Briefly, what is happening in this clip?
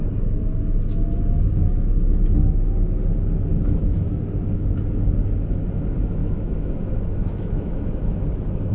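Electric limited express train running, heard from inside: a steady low rumble of wheels on rail, with faint rising motor whine as it picks up speed.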